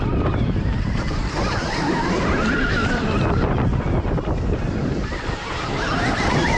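Electric motocross bikes running on track, their motor whine rising and falling with speed, under heavy wind noise on the microphone.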